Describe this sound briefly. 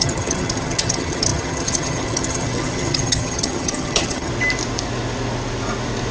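Breaded surf perch frying in shallow oil in a cast-iron skillet: a low sizzle with many small scattered crackles and pops. There are a few sharper clicks of tongs against the pan.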